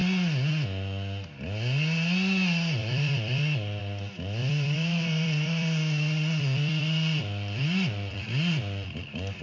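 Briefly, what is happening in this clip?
Chainsaw cutting into a tree.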